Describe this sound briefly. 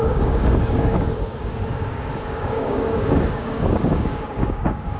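Sound Machine fairground thrill ride running, heard from a camera on an empty gondola: a steady whine from the ride's drive over a heavy low rumble, with gusts of wind noise on the microphone as the gondola spins and flips.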